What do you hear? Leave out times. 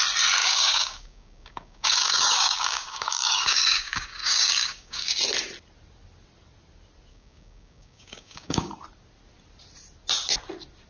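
Small plastic makeup cases being opened and handled over a bowl of glossy slime. Irregular bursts of sticky crackling and sharp plastic clicks come with pauses between them.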